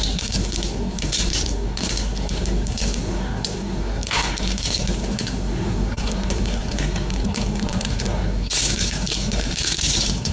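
Baking paper on a metal tray crinkling and rustling in irregular bursts under hands pressing dough, loudest near the end, over a steady low hum.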